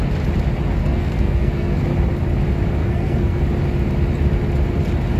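Steady engine and road noise inside the cab of a Workhorse chassis with an 8.1-litre Vortec V8, cruising at about 55 mph with the engine under little or no load as it coasts over a hill. There is a low rumble with a steady droning tone that firms up about a second in.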